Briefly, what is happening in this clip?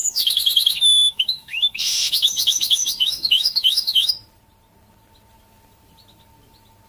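Goldfinch hybrid (mule) singing in several loud bursts of rapid trills and twittering.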